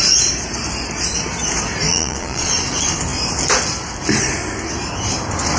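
Solder and flux sizzling with a soft crackling hiss under a soldering iron tip held on a wiring lug. Two sharp clicks come around four seconds in.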